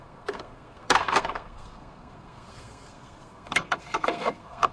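Hard plastic knocks and rubbing from a car's engine cover and engine-bay trim being handled: a single knock about half a second in, a quick cluster around one to one and a half seconds, and another cluster around four seconds.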